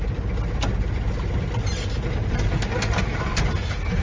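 Engine and road noise inside the cab of a small old vehicle driving slowly on a dirt track: a steady low rumble with a few sharp clicks, one about a second in and three more near the end.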